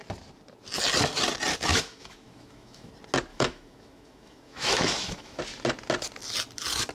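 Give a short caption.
Wrapping being crinkled and torn, with sharp clicks and knocks.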